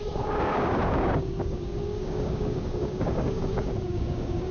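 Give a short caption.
Motors and propellers of an ImmersionRC Vortex FPV racing quadcopter whining in flight, as heard by its onboard camera. The pitch wavers up and down with the throttle, and several loud rushes of wind noise hit the microphone.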